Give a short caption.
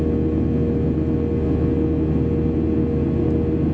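Boeing 737 jet engines and airflow heard from inside the passenger cabin during the climb after takeoff: a loud, steady drone with a constant low hum and a few held tones.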